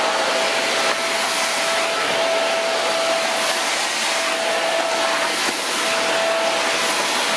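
Woly cyclonic vacuum cleaner running at full suction, a steady whine over the rush of air, as its floor brush is pushed across a hard floor.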